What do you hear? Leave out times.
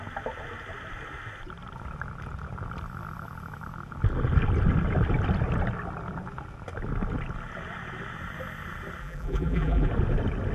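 A scuba diver breathing through a regulator underwater.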